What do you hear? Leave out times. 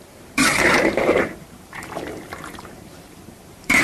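A ladle scooping braised pork intestines and blood tofu out of a wok of broth and tipping them into a bowl.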